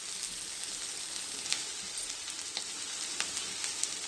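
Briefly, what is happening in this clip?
Ponnaganti greens and chana dal frying in a kadai: a steady sizzling hiss with scattered light crackles.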